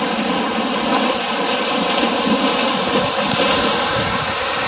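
Small waves washing on a sandy beach and wind buffeting the microphone, with a faint steady drone under it.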